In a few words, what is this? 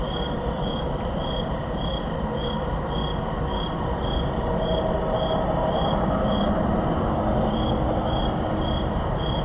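cricket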